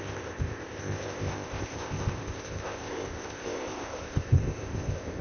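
Water from a hose spraying across a waxed car panel, a steady hiss, rinsing off the cleaner. Low gusts of wind on the microphone come and go.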